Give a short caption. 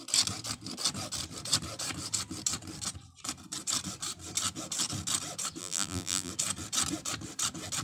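A bare Lenox hacksaw blade, held in the hand without a frame, sawing into the black case of a small box capacitor with rapid back-and-forth scraping strokes.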